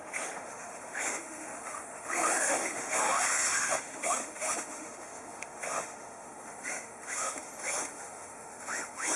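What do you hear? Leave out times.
Electric RC buggy driving on loose dirt.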